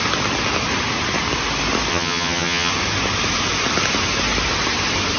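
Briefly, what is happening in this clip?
Steady rain falling on a wet city street, an even hiss.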